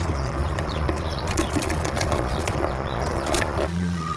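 Squirrel scrabbling inside a plastic bird feeder: irregular clicks and taps over a low outdoor rumble of wind. It stops suddenly about three and a half seconds in, and what follows is much quieter.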